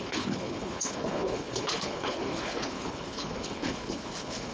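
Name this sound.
cat toy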